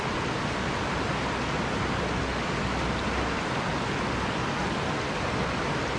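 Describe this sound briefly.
Steady rush of river water spilling over a weir and tumbling around rocks in shallow rapids.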